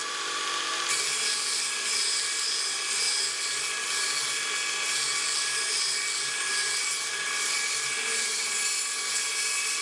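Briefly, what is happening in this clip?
A brief crackle of arc welding.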